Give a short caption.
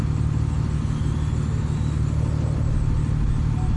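Bucket truck's engine running steadily, a constant low drone. A few bird chirps come and go above it.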